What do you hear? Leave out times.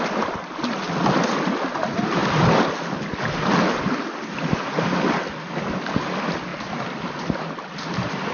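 Small wind-driven waves washing onto a sandy lake shore, rising and falling over and over, with wind blowing.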